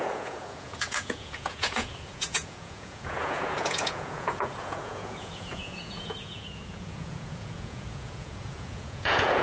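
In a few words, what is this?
rifle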